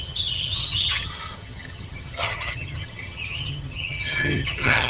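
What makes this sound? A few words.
birds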